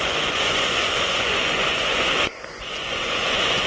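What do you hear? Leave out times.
Loud, steady rush of a waterfall's falling water and spray close by.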